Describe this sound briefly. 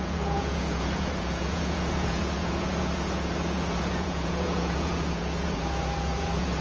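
Wheeled excavator's diesel engine running steadily at working speed while the machine digs and swings its bucket.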